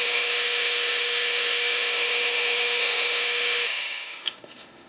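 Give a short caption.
Metal lathe running steadily, with an even whine, as the tool skims the outside diameter of a cast iron chuck backplate.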